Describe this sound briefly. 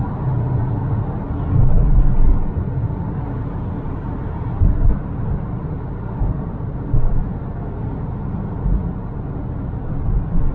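A car driving along a city street at moderate speed, heard from inside the cabin: a steady rumble of road and running noise, broken by about a dozen short low thumps.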